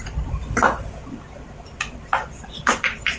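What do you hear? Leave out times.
Scattered light clicks and knocks of hard plastic chainsaw parts being handled and fitted together.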